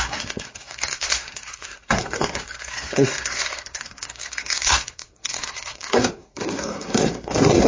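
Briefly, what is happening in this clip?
Plastic parts of a DX Goseiger combining toy robot clicking and rattling as they are handled, folded and snapped together to form the robot's legs. Irregular sharp clicks with handling noise between them.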